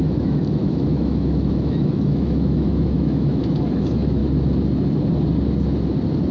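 Steady low rumble of an Airbus A320's jet engines and rushing air, heard inside the passenger cabin as the airliner climbs out after takeoff.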